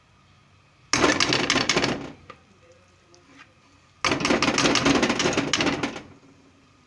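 A metal spoon scraping solid ghee against an aluminium pan, two bouts of fast rattling clicks, each a second or two long, about three seconds apart.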